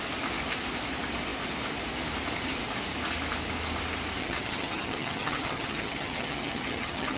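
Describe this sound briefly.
Heavy rain falling steadily on a paved lane and roofs: a dense, even hiss with scattered close drops.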